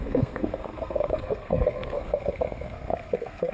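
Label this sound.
water splashing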